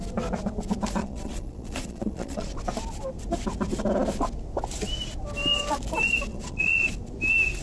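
Chickens feeding on watermelon rinds: soft clucks and scattered sharp pecking clicks. From a little past halfway comes a run of short high peeps, repeating a bit less than twice a second.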